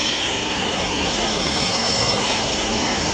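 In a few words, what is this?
aircraft engine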